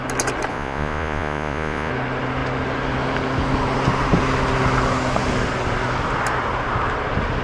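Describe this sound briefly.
Egret X electric scooter riding over gravel: a steady rush of tyre and riding noise, broken by short rattles and knocks.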